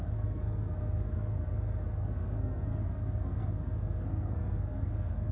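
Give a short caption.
Steady low rumble inside a 1975 AM General bus standing still.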